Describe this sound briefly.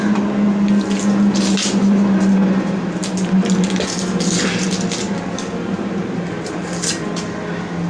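A red onion being peeled and cut by hand with a small knife: the papery skin crackles and tears, with irregular small clicks and scrapes from the blade. A steady low hum runs underneath.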